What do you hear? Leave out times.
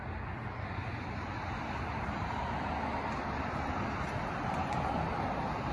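Road traffic: cars driving past on the street, their engine and tyre noise swelling and fading a few times over a steady low hum.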